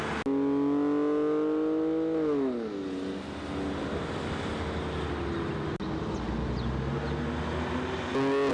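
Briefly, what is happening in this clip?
BMW M4 Competition's twin-turbo straight-six running through an M Performance Exhaust as the car accelerates and drives past. The engine note climbs and drops in pitch several times as it revs and eases off.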